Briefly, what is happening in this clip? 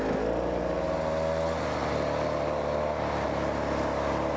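The 134cc two-stroke engine of a tracked ski-propulsion unit runs continuously while pushing a rider through deep snow. Its pitch dips and comes back up several times as the throttle is eased and reopened.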